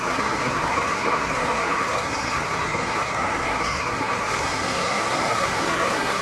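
Steady mechanical hum and whir of the cattle shed's ceiling fans, an even drone with a faint steady tone in it.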